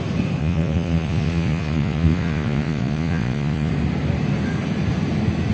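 Steady low rumble of background noise.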